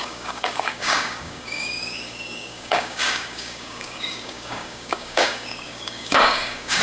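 Metal kitchen tongs clacking against ceramic plates as braised chicken thighs are lifted and set down on a platter: a handful of sharp, scattered clicks and knocks with softer wet sounds between them, the loudest knock about six and a half seconds in.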